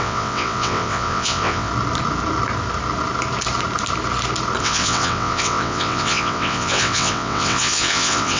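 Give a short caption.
Plastic wrappers of fun-size candy bars crinkling and tearing open in the hands, in bursts of crackling with short pauses between.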